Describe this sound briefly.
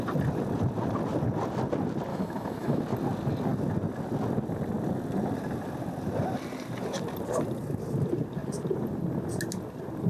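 Cube Analog hardtail mountain bike riding a dirt trail.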